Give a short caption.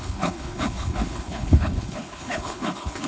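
Wooden hive frame being worked loose and lifted from a Layens beehive: wood scraping and rubbing in short strokes.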